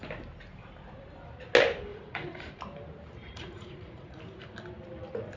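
Light clicks and taps of plastic forks against plastic plates as children eat, with one sharper knock about two seconds in.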